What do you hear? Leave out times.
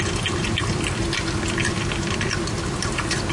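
Badgers chewing and crunching food.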